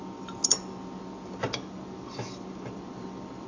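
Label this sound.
glassware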